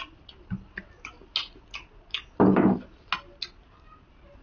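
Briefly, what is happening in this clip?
A person chewing mouthfuls of rice and curry eaten by hand, with many soft, irregular mouth clicks and smacks.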